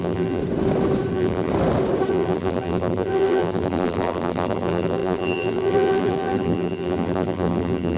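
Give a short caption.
Rhaetian Railway Bernina-line train running, heard from a passenger window: a continuous rumble of wheels on rail with a steady high-pitched squeal from the wheels on a tight curve.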